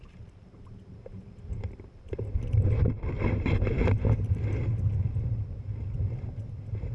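Wind and choppy water rumbling against the camera's microphone, loud and uneven, picking up about two seconds in.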